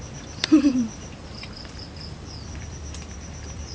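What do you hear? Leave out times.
Puppies licking and lapping milk from a cupped hand, soft wet clicks, over insects chirping in a steady pulsed high trill.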